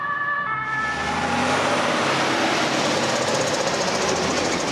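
German two-tone emergency siren sounding briefly at the start, then cut off as a large truck passes close by on a brick-paved lane, its engine and tyre noise making a loud, even rumble for the rest of the time.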